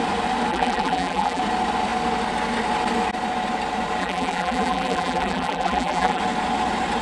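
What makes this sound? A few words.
band saw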